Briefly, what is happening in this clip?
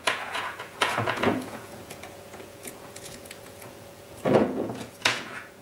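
Hands fitting a plastic SATA-to-USB adapter onto a bare 3.5-inch hard drive and handling its power adapter and cable: scattered clicks and knocks of plastic against the drive's metal case and the desk.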